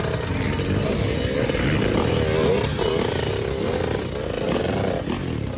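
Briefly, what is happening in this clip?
Dirt bike engine running, its pitch wavering up and down with the throttle.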